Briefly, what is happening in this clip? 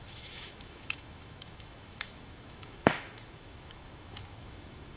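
Rustling and handling noises with several short sharp snaps or clicks.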